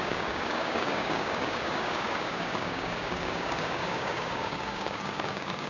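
Heavy rain falling steadily, a dense even patter on leaves and surfaces.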